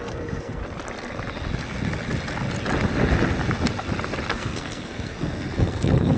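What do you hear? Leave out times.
Mountain bike riding a dirt singletrack.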